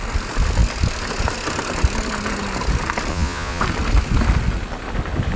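Wind buffeting the microphone while riding a mountain bike, with irregular low rumbling and scattered small rattles and clicks from the bike on the trail.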